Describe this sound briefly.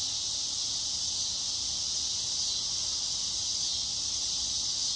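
A dense chorus of summer insects making a steady, high-pitched buzz that swells and eases slightly but never breaks, with a faint low rumble underneath.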